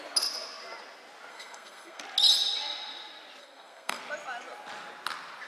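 A basketball bouncing a few times on a hardwood gym floor in the second half, each bounce a sharp knock echoing in the large hall, under a murmur of voices. A short shrill squeak sounds about halfway through.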